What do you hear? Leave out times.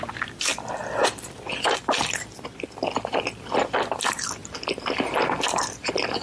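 Close-miked mouth sounds of eating saucy instant ramen and udon noodles with melted cheese: wet chewing and noodle slurping, with many quick, irregular clicks and smacks.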